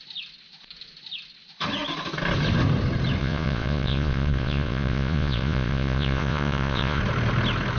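Short falling chirping calls repeat every half second or so; about one and a half seconds in, a vehicle engine comes in abruptly and runs steadily, a little louder after a moment, with the chirps going on over it.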